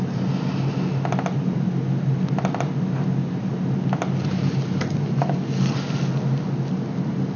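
A few scattered clicks from a computer mouse and keyboard, spaced irregularly, over a faint steady low hum.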